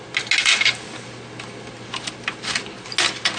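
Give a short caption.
Small metallic clicks and clinks from the bolts holding a Davis Vantage Pro2 rain collector to its radiation shield being loosened and handled by hand.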